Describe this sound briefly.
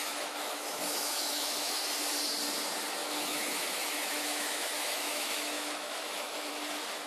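A double steel belt cooling line running.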